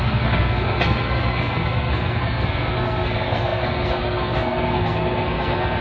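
A steady low hum with a fixed pitch that does not change.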